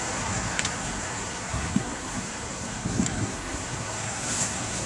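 Steady outdoor background noise with a low wind rumble on the microphone, broken by a few soft low thumps and a couple of faint ticks.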